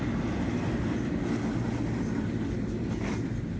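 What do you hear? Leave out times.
Double-stack container train's loaded well cars rolling past close by: a steady, loud rumble of steel wheels on rail, with a few sharp clicks scattered through.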